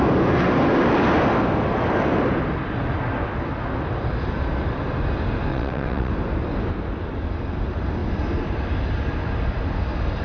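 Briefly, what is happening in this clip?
Airbus A320's twin IAE V2500 turbofans at takeoff thrust.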